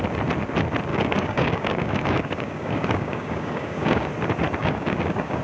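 Gusty wind buffeting the microphone aboard a speedboat at high speed, over the rush of water and spray from the wake and the boat's twin Suzuki outboard motors running.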